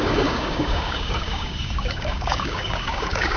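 Sea water splashing and trickling among the rocks of a jetty, with scattered small clicks and taps.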